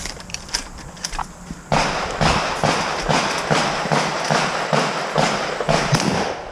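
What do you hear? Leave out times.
Gunfire.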